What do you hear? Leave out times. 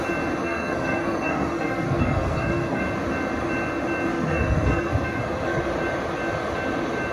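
A railroad grade-crossing warning bell ringing steadily over the diesel engine of a Brandt road-rail truck moving slowly along the track.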